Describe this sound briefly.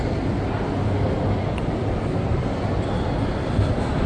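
Shopping-mall ambience.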